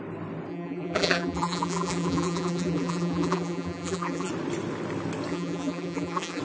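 Custard milk poured into a steel mixer jar of mango puree: a steady splashing pour that starts about a second in and cuts off near the end.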